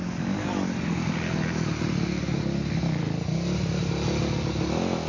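Motocross bike engine running and revving, its pitch rising and falling.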